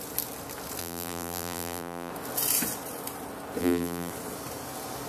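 Oiled paratha sizzling steadily on a hot iron tawa. There is a brief louder burst near the middle, and a short slap about three and a half seconds in as the flatbread is turned over onto the pan.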